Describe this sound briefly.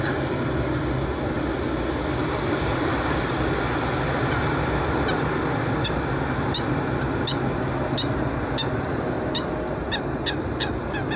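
Boeing 737-800's CFM56 jet engines after touchdown, a steady rush slowly fading as the aircraft rolls away down the runway.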